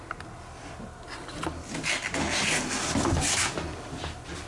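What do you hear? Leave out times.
Cardboard box rustling and scraping as a cat pushes its way out of it.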